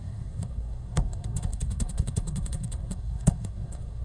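Computer keyboard typing: a few scattered keystrokes, then a quick, even run of key clicks lasting about a second and a half, and a single louder key click near the end, over a low steady hum.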